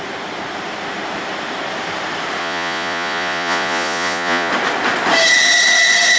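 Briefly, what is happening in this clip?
ChS7 electric locomotive and its passenger train approaching, the rolling noise growing louder.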